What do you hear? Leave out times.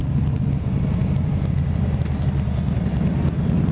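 Harley-Davidson touring motorcycle's V-twin engine running under way.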